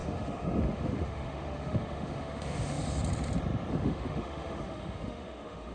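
1998 Mack CL-613 dump truck's diesel engine running as the truck drives slowly, with a brief hiss about two and a half seconds in.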